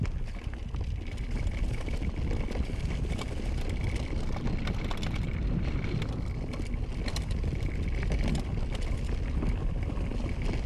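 Mountain bike riding along a dirt trail, with wind rumbling on the microphone and frequent small rattles and clicks from the bike.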